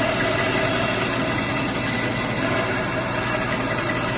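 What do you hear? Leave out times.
Bandsaw running and cutting through an oak board along a curved line, a steady machine hum with the rasp of the blade in the wood. Now and then there is a high whine that slides downward in pitch.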